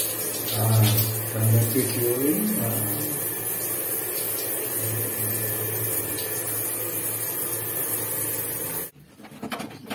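Shower spray from a Bluegaz gas instantaneous water heater with its burner lit: a steady rushing hiss with a low hum, the heater now firing instead of only clicking. It cuts off sharply about eight and a half seconds in, leaving a quieter room with a few light knocks.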